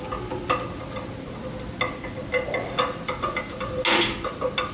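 Allen wrench tightening a small flat-head bolt in a metal clamp on a steel stand rod: a string of light, irregular metal clicks and ticks, with one louder sharp clack about four seconds in.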